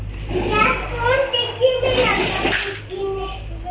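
Young children's voices chattering and calling out as they play, with a sharp knock just before two seconds in.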